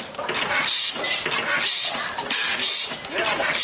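Hille inverted flame-ignition slide-valve gas engine running, with uneven hissing puffs about two a second from its valve gear and ignition.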